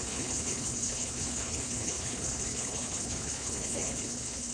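Large pedestal shop fan running: a steady rushing drone with a constant low hum.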